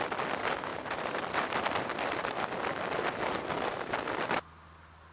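Loud wind rush and buffeting on the microphone of a Vespa GTS 250ie scooter riding at speed, with its engine running under it. The noise cuts off abruptly just before the end, leaving a quiet, steady low hum.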